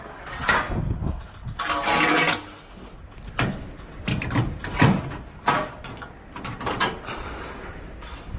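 Metal knocks and clanks from handling the side boards and stanchions of a curtainsider truck trailer, with a longer rattle about two seconds in.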